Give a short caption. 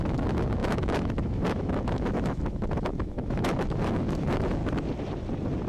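Wind buffeting the camera's microphone.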